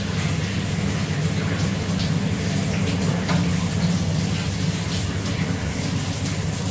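Water running steadily as a wet cat's fur is rinsed by hand.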